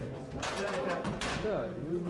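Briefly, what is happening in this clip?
Men's voices in a large, echoing hall.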